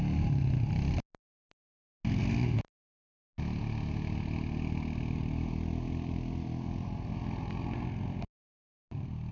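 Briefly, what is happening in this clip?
Quad (ATV) engines revving and running across several short clips separated by brief silent cuts.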